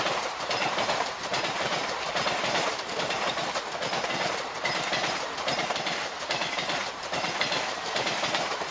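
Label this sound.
train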